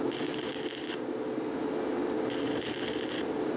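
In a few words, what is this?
welding arc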